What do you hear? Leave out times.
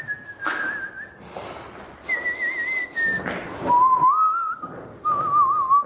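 A man whistling a slow tune, long held notes with a wavering vibrato that step downward in pitch, mixed with a few knocks from rubber-boot footsteps on a wet concrete floor.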